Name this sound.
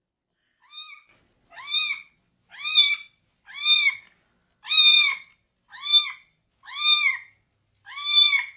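kitten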